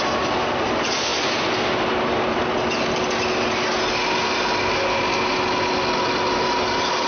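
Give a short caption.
Automatic carton packing line machinery running.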